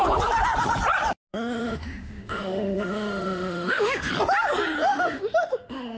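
Chihuahua growling and snarling, breaking into high yips and whines. The sound stops for a moment about a second in, then the snarling goes on.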